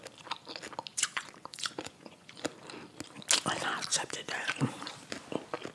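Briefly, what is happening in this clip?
Close-miked chewing of a grilled hot pepper cheese sub with crunchy potato chips in it: an irregular run of crisp crunches and wet mouth sounds.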